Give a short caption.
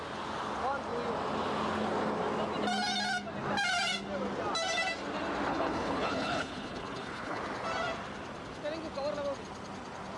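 Busy truck-yard background of voices.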